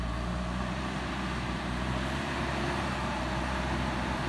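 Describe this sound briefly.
JCB 3DX Super backhoe loader's diesel engine running steadily as the front loader bucket pushes soil, broken by three brief dips in level.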